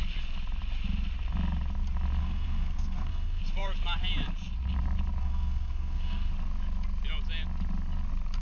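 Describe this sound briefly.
Steady low rumble of wind buffeting the camera microphone on a moving skiff.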